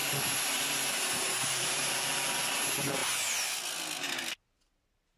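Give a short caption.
Bench-mounted angle grinder running with a high whine while a steel piece is ground against its disc, throwing sparks.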